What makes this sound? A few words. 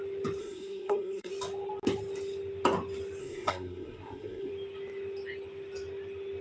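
spatula stirring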